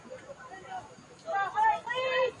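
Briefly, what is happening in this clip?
Voices shouting in short calls during a soccer match, several times with pauses between and too far off for words to be made out.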